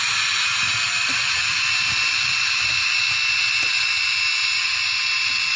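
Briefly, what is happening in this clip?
HO-scale model diesel locomotive's electric motor and gears whining steadily as it pulls a passenger train along the layout, several high tones over a hiss.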